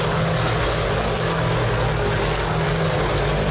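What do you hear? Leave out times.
Race-car engines running steadily at one constant pitch: a loud, continuous engine drone with a low hum, with no car sweeping past.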